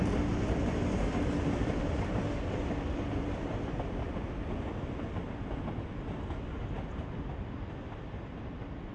Neurath, Sinsteden - Neurath power station
ambience near blocks BoA 2 and 3 of the newly built Neurath power station. signal and sound of passing deavy duty coal train.
(tech: SD702, Audio Technica BP4025)